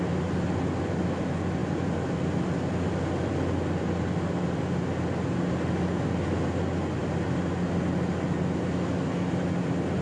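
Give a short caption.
Cabin noise of a DHC-3 Turbine Otter in flight: the GE H80 turboprop and its propeller running steadily, a loud, even drone with a low hum.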